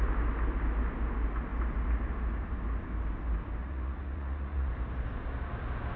velbert, langenberg, dr.hans karl glinz str, autotunnel
stereo okm aufnahme in autotunnel, morgens
soundmap nrw: social ambiences/ listen to the people - in & outdoor nearfield recordings